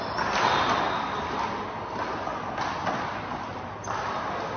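Rubber handball rally: a series of sharp, irregularly spaced smacks as the ball is slapped by hand and strikes the wall and floor, with players' sneakers squeaking and scuffing on the court floor.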